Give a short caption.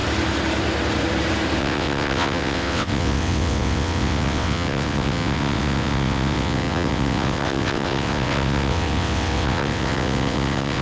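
Diesel engine and hydraulics of a Komatsu excavator running steadily under load, with a few sharp knocks of debris.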